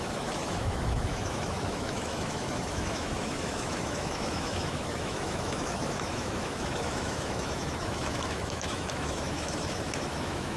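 Steady low hiss of background noise, with faint high chirping and a few sharp clicks near the end.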